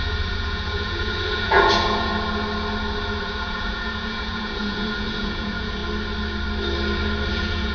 Dual contact microphone recording of a metal railing inside a large multi-storey parking lot of AKROPOLIS supermarket. Persistent traffic hum resonates through the railing, cars are going over bumps, and other sounds.